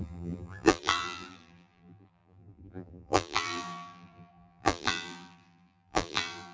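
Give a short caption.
Five rifle shots from a .308 AR-10.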